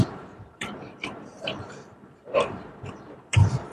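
Close-miked eating sounds: irregular sharp smacks and clicks, about seven in four seconds with the loudest near the end, from mouths chewing and fingers working biryani rice on plates.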